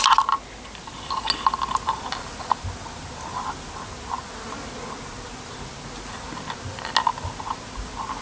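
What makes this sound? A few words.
mini drill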